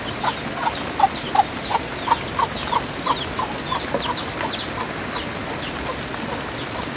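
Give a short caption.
A flock of domestic ducks calling.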